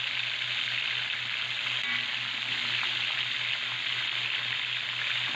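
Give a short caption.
Pieces of tulingan (bullet tuna) frying in hot oil in a metal pan, a steady even sizzle.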